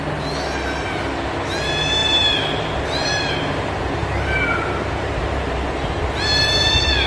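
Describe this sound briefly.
A kitten meowing repeatedly: about seven high-pitched meows, two of them longer, drawn-out calls, over a steady low hum.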